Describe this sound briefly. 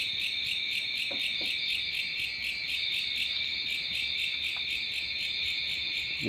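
Crickets chirping at night, a steady rapid pulsing trill.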